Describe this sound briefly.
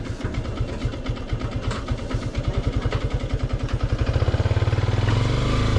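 Motorcycle engine running while being ridden, its note rising and falling several times with the throttle.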